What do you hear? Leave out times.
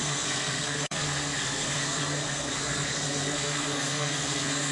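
Aircraft engines running on a carrier flight deck: a loud, steady drone with a strong low hum, mostly from an E-2 Hawkeye's twin turboprop engines as it taxis.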